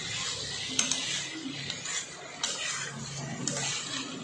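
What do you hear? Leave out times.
A metal spoon scraping and clinking against a nonstick wok as pork pieces are stirred, in repeated irregular strokes.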